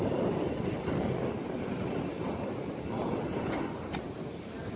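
Engines of an American Airlines regional jet climbing out just after takeoff: a steady low rumble with no clear tone.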